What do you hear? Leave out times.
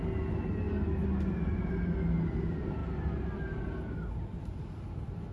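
Bus engine and road noise heard from inside the passenger cabin.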